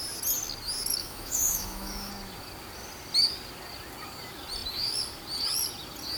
Prince, France - volée d'hirondelles
volée d'hirondelles captée avec un olympus LS-5 et des micros binauraux SP-TFB-2